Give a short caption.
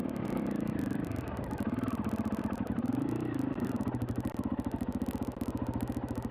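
KTM 450 EXC single-cylinder four-stroke trail bike engine running under a rider's throttle.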